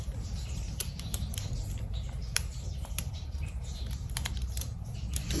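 Irregular light clicks and taps, then a cat's short meow near the end.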